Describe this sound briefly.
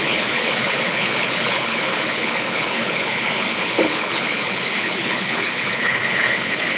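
OO-gauge model goods train running past on the layout's track.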